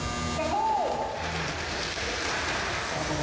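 Mini 4WD cars' small electric motors whirring as the cars race round a plastic track, a dense high-pitched buzz that sets in about one and a half seconds in.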